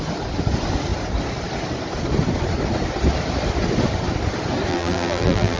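Sea surf breaking and washing in foam over basalt column rocks, a steady rush of water, with wind buffeting the microphone.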